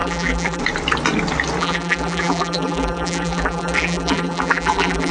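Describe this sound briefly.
Masala-coated fish slices shallow-frying in hot oil: steady sizzling with dense crackling.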